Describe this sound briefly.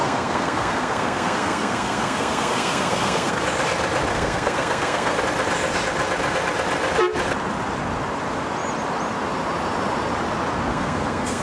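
Road traffic and vehicle noise, a steady rush with faint engine hum, that changes abruptly several times as clips are cut together.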